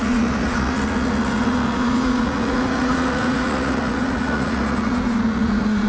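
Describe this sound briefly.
Sport motorcycle engine running at steady cruising revs under a steady rush of wind.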